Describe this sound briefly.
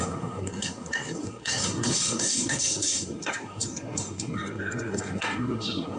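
A metal spoon clinking and scraping against a ceramic serving dish while sauce is spooned over sliced beef, in irregular clicks and knocks over a steady low hum.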